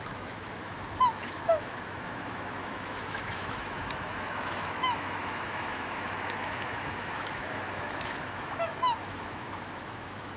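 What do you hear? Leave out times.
A courting pair of black swans calling.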